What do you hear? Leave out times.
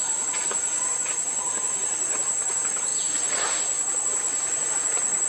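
Steady high-pitched insect drone of crickets or cicadas, with scattered light clicks and taps.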